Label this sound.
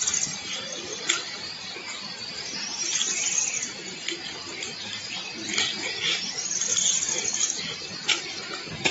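insect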